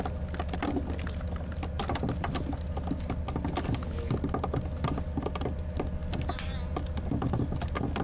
Sidi Ifni, Port, Fishing Port 1
Africa, Sidi Ifni, port, fish